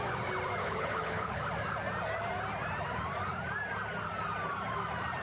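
A siren wailing, its pitch rising slowly about midway and then falling for several seconds, over a steady background din.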